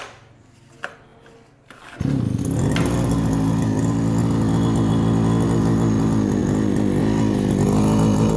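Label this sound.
brush cutter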